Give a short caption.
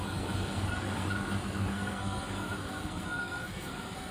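Electric locomotive running light and passing close by.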